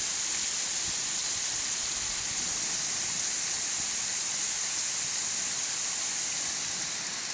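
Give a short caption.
Hail coming down hard on grass and stony ground.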